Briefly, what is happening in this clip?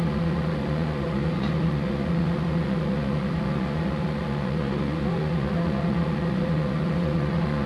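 Steady droning hum of a commercial kitchen range, with its fan running and a high gas flame burning under a pan.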